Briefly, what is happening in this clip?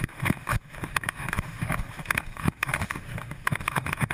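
Mountain bike riding fast over a dirt singletrack: tyre rumble and rattling of the bike with wind on the microphone, a steady noisy rush dotted with many small knocks from the bumps.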